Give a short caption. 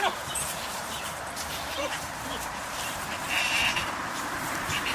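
Goats in a pen.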